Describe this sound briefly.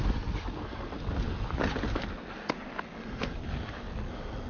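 Mountain bike rolling over a dirt trail: tyre noise with sharp knocks and rattles from the bike, and wind buffeting the microphone.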